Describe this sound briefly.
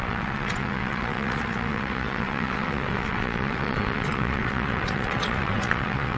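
Steady car running noise heard from inside the cabin.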